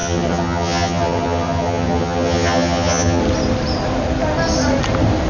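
Insects droning on one steady high pitch, with short high chirps every second or so.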